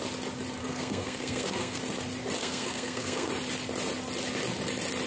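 Clear plastic goodie bag crinkling and rustling in the hands as it is filled with snack packets and twisted closed.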